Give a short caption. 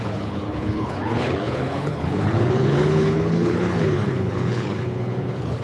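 Demolition derby vehicles' engines revving hard, the pitch climbing and dropping as they ram one another, over a steady din of running engines. A few sharp knocks of metal on metal are mixed in.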